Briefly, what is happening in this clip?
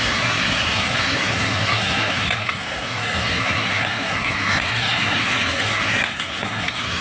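Steak frying in melted butter in a stainless steel pan: a steady sizzle while the butter is spooned over the meat to baste it, with the metal spoon clicking against the pan a couple of times.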